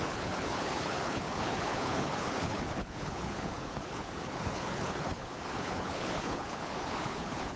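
Strong, gusty storm wind buffeting the microphone over the steady wash of choppy bay waves breaking on the rocky shore, the wind of an approaching hurricane.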